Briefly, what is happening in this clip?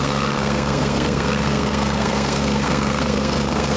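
Agusta 109 twin-turbine helicopter running on the ground.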